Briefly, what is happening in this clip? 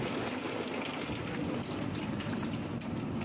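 A JCB 3DX backhoe loader's diesel engine runs steadily while its backhoe bucket tips river stones into a steel trailer.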